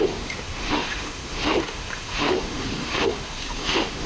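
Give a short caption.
Topwater lure being jerked back across calm water.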